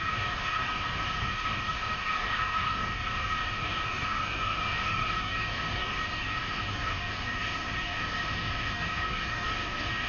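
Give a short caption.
Helicopter in flight heard from inside the cabin: a steady low rotor and engine rumble with a constant high whine over it.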